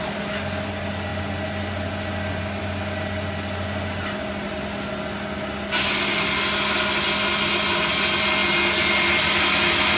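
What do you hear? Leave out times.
Citizen K12E VIIP Swiss-type CNC lathe running through a machining cycle. A steady hum with a few clicks.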